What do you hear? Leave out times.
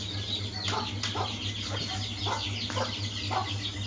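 A hen pecking feed pellets from a plastic dish, a run of sharp taps, with soft clucks now and then. A steady low hum sits underneath.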